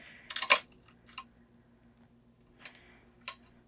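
A few faint, sharp clicks and taps of paper pieces and tweezers being handled on a cutting mat, scattered over a quiet room: a small cluster about a second in, then single ticks near the end.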